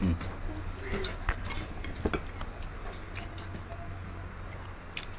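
Eating by hand: crispy pork tenderloin being torn apart and chewed, with scattered small crackles and clicks and one sharp click about a second in, over a steady low hum.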